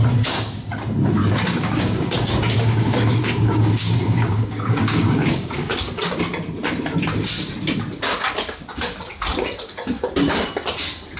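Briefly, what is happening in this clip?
Conveyor-fed sticker-labelling machine running, its label applicator and conveyor making irregular sharp clicks and clatter as cartons pass through.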